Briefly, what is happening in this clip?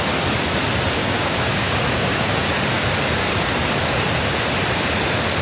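Floodwater rushing out of a reservoir dam's sluice gates during a flood release, a steady, even roar of churning water.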